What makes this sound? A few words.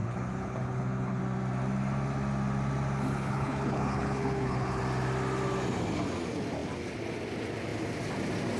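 backhoe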